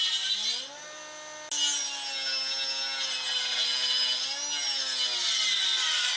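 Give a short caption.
Combination jointer-planer planing a long wooden board: a dense, high cutting noise over the motor's hum, whose pitch sags under the load of the cut and recovers.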